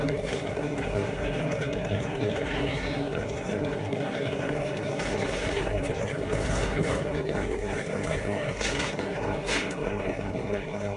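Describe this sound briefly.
Aquarium filter pump humming steadily while water trickles and splashes back into the tank.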